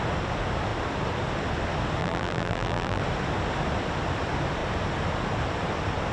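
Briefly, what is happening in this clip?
Steady, even rushing background noise with no distinct events and no bird calls.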